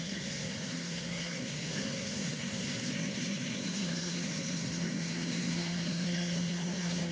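Lamborghini Aventador's V12 engine idling steadily.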